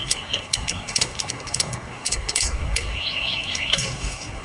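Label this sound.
ratchet strap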